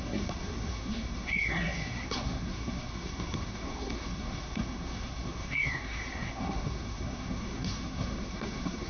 Wachendorf, Tennisplatz, Bussard
05.07.2008, 15:00
auf dem weg zur bruder-klaus kapelle.